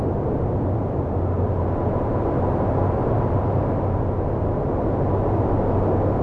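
Steady, unbroken low roar of a volcanic eruption, the sound of lava fountaining and churning in an open crater.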